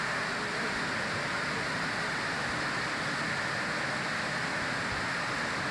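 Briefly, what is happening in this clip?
Automatic car wash running.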